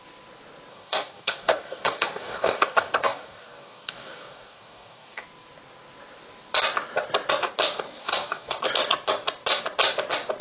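Quick, irregular clinks of a metal fork against a glass mixing bowl as an egg is stirred: a short spell about a second in, a couple of single clicks, then a longer, faster run from about halfway that stops just before the end.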